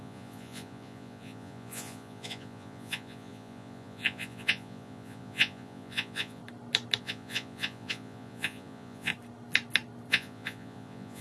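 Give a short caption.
A kitchen knife chopping small onions on a wooden cutting board.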